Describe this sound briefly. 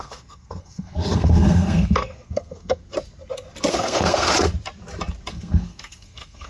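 Handling noises from a chainsaw on a wooden workbench: scattered light clicks and ticks.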